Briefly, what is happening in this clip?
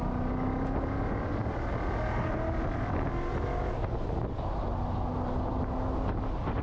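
BMW E39 M5 wagon's engine pulling under acceleration, heard from inside the cabin over steady road and wind noise.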